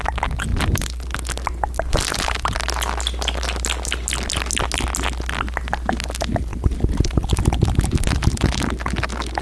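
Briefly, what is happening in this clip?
A small brush rubbed and scratched directly on the silicone ears of a 3Dio binaural microphone, giving dense close-up crackling and scratching over a steady low hum.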